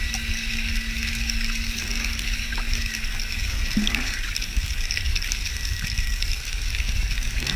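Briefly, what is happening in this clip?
Underwater ambience heard through the water: a steady low rumble and a faint steady hum, with scattered faint clicks.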